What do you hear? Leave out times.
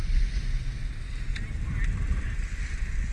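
Fishing boat under way: a steady low engine rumble with water rushing past the hull and wind buffeting the microphone, and a few short clicks.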